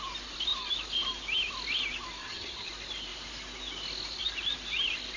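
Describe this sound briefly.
Night-time chorus of frogs and insects.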